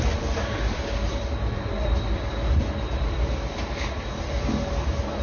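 Low, steady mechanical rumble of a moving Ferris wheel, heard from inside a gondola near the bottom of its turn, with a faint steady whine over it and a single knock about two and a half seconds in.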